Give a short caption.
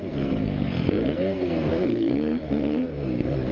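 KTM MX2 motocross bike's engine at race pace, its pitch rising and falling again and again as the rider opens and shuts the throttle and shifts through the gears.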